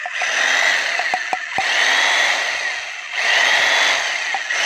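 Electric 900-watt demolition breaker hammer running with nothing under its bit, the motor's whine rising and falling. The owner takes it as a sign that the piston inside is pumping well. It dips briefly about three seconds in, and a few sharp clicks sound around the middle.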